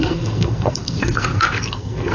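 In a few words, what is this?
clay chewing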